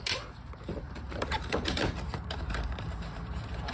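A cardboard toy box being handled and opened by hand: card rubbing and rustling, with scattered sharp clicks and taps of the flaps, a cluster about two seconds in and another near the end.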